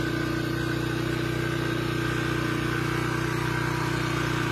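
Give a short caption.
An engine running steadily at a constant speed, a continuous hum that holds one pitch without revving or changing.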